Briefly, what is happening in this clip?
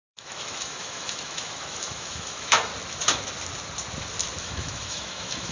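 Hailstorm: a steady hiss of hail and rain falling, with sharp clicks of hailstones striking hard surfaces.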